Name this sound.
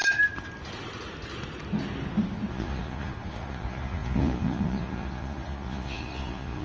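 baseball bat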